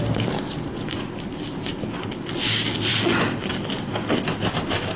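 Pizza cutter pressed and rolled through a freshly baked pizza's crust, making faint crackles and scrapes, with a louder scraping stroke about two and a half seconds in.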